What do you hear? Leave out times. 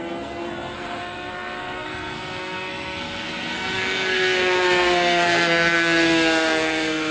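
Supertigre G90 two-stroke glow engine of a radio-controlled model jet running in flight overhead.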